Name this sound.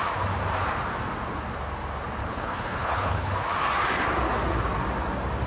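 ambient noise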